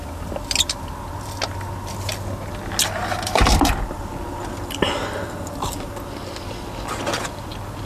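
Eating and food-handling sounds inside a parked car: a sip through a straw, then small clicks and rustles as fast food is picked up from its packaging, with a heavier knock and a few louder crackles about three and a half seconds in.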